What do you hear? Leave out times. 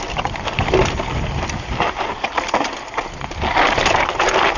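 Mountain bike descending a rocky, loose-dirt singletrack: tyres crunching over stones, with a constant rattle of knocks and clatter from the bike.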